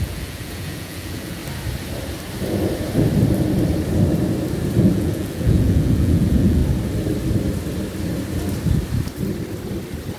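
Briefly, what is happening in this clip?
Thunder rolling over steady rain.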